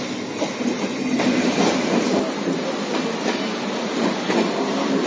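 Electric passenger train running along the track, a steady rumble of wheels on rail with irregular clicks and clacks over rail joints. The sound steps up and changes about a second in.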